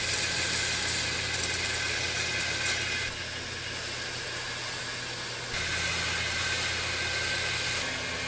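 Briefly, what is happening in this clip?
Belt grinder running with a steady motor hum while a steel roller chain is pressed against its abrasive belt, the steel grinding with a dense hiss.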